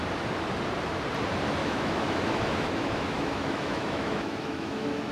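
Shallow mountain river running over granite rocks: a steady rushing of water.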